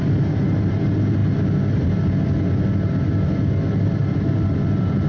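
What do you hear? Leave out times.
Boeing 777-223ER cabin noise as the airliner rolls along the ground: its Rolls-Royce Trent 892 jet engines run at a steady, even level under a heavy low rumble, with faint whining tones above. The sound neither rises nor falls.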